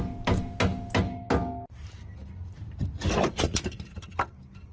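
Hammer blows on metal, about three a second, with a ringing note between strikes. They break off suddenly about two seconds in, and a shorter run of knocks follows about three and a half seconds in.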